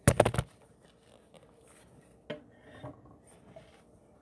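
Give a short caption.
Handling noise from a phone or camera being carried and set down on a granite countertop: a string of knocks, clicks and rustles.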